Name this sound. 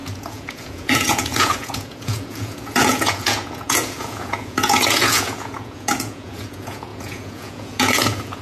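spoon in bowl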